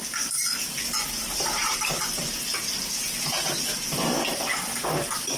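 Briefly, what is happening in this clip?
Forks, tongs and plates clinking and scraping as food is served from a tabletop grill pan, in scattered short clicks over a steady high hiss.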